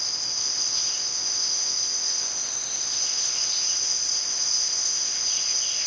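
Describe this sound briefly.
Insect chorus of crickets and similar night insects.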